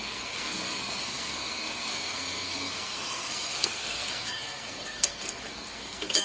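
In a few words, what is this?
cat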